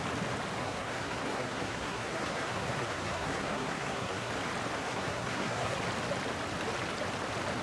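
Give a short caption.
Shallow river running fast over rocks and small rapids: a steady rush of water.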